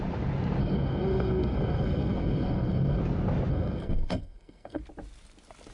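Steady rumble of a vehicle driving on a gravel road, heard from inside the cab. About four seconds in there is a sharp knock, then it goes much quieter, with only a few faint small clicks.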